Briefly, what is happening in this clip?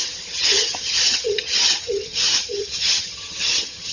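A broom sweeping the ground.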